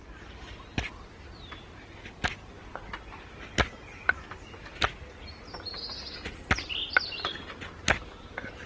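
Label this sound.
knife whittling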